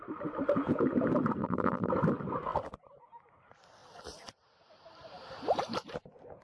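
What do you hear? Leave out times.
Water gurgling and sloshing, muffled by the microphone being at and under the surface, as a horse's muzzle dips into the river.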